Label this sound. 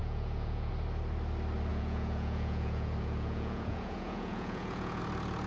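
diesel engine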